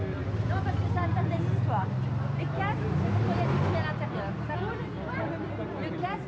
Super Fourchette, Rue des Hirondelles, Bruxelles, Belgique - Conversations in the street before a concert
Tech Note : Sony PCM-D100 internal microphones, XY position.